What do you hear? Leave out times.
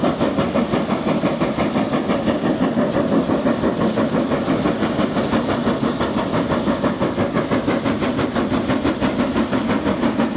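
GWR Manor class 4-6-0 steam locomotive No. 7827 'Lydham Manor' working past with a passenger train, its exhaust beats running fast over hissing steam.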